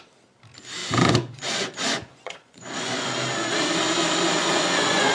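Cordless drill: its run stops just after the start, a few short trigger bursts follow, then from about two and a half seconds in it runs steadily with a high whine, driving a screw into a pine board.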